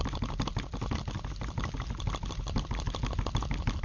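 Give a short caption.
Small electric motor of a homemade model juice machine spinning a can of water, with a dense, steady rattle.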